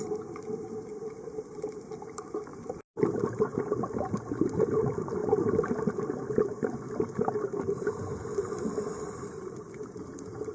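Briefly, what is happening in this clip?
Underwater sound picked up by a camera in its housing on a coral reef.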